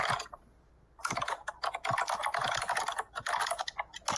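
Computer-keyboard typing sound: quick runs of key clicks that stop about half a second in, start again about a second in, and end with a few last clicks near the end.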